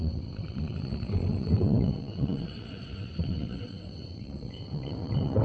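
Tropical rainforest night ambience: insects keep up a steady high-pitched buzz over low, rolling rumbles of thunder. A rapid pulsing call joins near the end.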